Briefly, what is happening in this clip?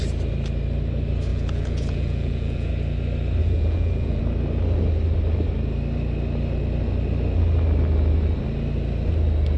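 2011 Polaris Sportsman 850 Touring ATV's twin-cylinder engine running while riding a dirt trail, heard from the machine itself, its pitch dipping and rising a few times as the throttle is eased and opened.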